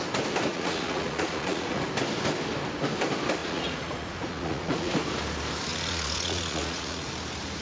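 Wheels of a train of new Tobu 50000-series cars, hauled as a delivery, clicking over rail joints and points as it moves off. The clicks stop about five seconds in, leaving a steady rumble.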